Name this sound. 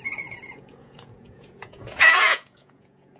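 cockatoo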